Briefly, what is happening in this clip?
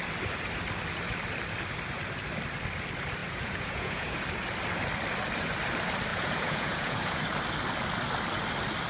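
Floodwater rushing steadily across a street, a continuous stream-like flow.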